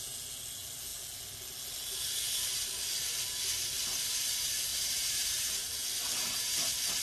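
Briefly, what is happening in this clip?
Rotary carving handpiece running a diamond bit at a few thousand RPM, grinding into wet fire agate, over the steady hiss of two dust-collection vacuums. The grinding grows louder in two long stretches.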